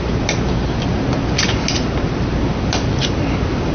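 About five faint, scattered clicks of small parts being handled: metal threaded inserts being fitted into a 3D-printed plastic blaster stock part by hand.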